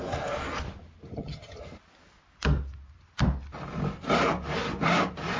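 Hand saw cutting through a wooden board, with several quick back-and-forth strokes in the last two seconds. Before that come rougher scraping strokes on wood and two sharp knocks near the middle.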